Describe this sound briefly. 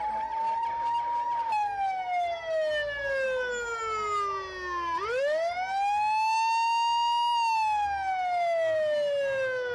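Ambulance siren wailing loudly.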